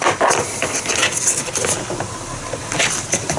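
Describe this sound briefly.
Short clicks and rubbing scrapes of a plastic window-deflector retention clip being forced into a truck door's rubber weather stripping by hand, close to the microphone.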